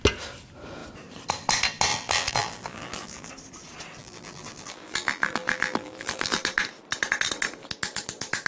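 Hammer tapping on a long bar to drive a rust-stuck piston out of the engine block's bore, metal on metal: a handful of separate taps, a pause of a couple of seconds, then quick runs of about six light taps a second as the top ring is forced past the ridge.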